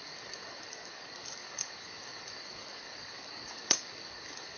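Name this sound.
cricket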